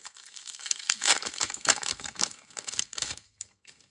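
Foil wrapper of a 2020 Bowman Chrome baseball card pack being torn open by hand, crinkling and tearing in quick bursts that die away near the end.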